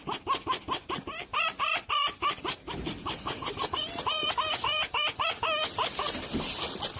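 Red fox chattering: runs of short, high, squeaky cackling calls, about five a second, coming in several bursts while it is petted. This is the excited, happy greeting sound often called a fox's "laugh".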